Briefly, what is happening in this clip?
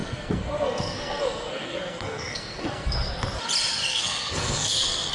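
Indoor soccer play on artificial turf, with players calling out across the pitch.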